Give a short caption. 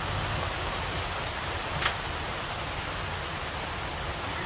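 Steady rain falling, an even hiss, with a few sharp ticks.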